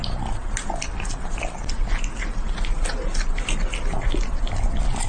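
A cat eating, close up: a steady run of small, crisp mouth clicks and smacks as it chews and licks soft food, several a second.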